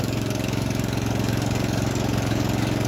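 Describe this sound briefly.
A lawn tractor's 17 hp Briggs & Stratton engine running steadily.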